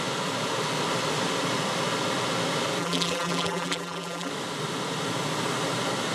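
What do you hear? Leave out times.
WMF 3 kW electric kettle heating a litre of water toward the boil: a steady rushing hiss as bubbles form on the hot element and collapse in the not-yet-boiling water.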